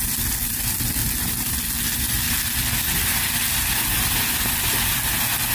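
Food sizzling on a hot flat-top griddle as whipping cream is poured over tortellini and cheese, a steady frying hiss that grows slightly louder through the pour.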